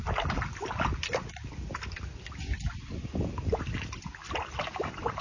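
Black jaguar lapping and splashing the water of a metal stock tank and nudging a floating ball, a run of irregular short splashes and licks.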